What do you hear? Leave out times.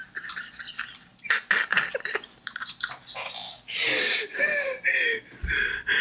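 A man laughing hard into a close microphone.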